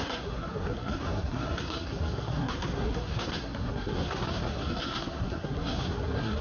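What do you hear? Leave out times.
Passenger train wheels clicking over rail joints, heard from a carriage window while the train runs through a tunnel and out into the open.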